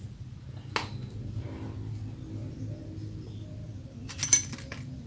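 Small metal pump parts clinking as seal rings and retainers are handled and fitted into the head of a pressure-washer plunger pump during a seal replacement: a single click about a second in, then a quick cluster of ringing clinks about two-thirds of the way through, over a faint low hum.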